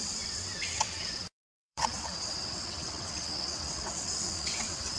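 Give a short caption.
Steady forest insect chorus, a constant high-pitched drone.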